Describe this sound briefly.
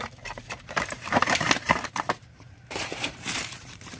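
Crumpled packing paper and plastic wrapping crinkling and rustling as hands dig through a box and unwrap an item, in irregular bursts with a few light clicks.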